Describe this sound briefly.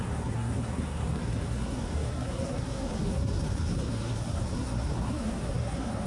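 Steady low rumble of vehicles at a railroad crossing, with no sharp events standing out.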